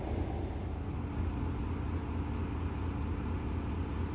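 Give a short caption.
BR Class 33 diesel locomotive with its Sulzer eight-cylinder engine running as it draws a train of coaches slowly past.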